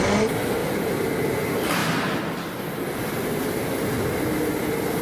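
Indoor electric go-karts running on the track: a steady electric-motor whine over tyre and hall noise.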